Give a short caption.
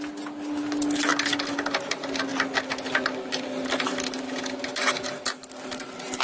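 Snap ring pliers clicking and scraping against the snap rings and metal bore inside an outboard gearcase: irregular small metal clicks and taps, over a steady low hum.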